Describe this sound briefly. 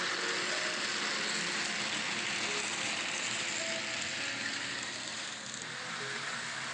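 N scale model trains running along the track: a steady hissing whir of the small wheels and motors.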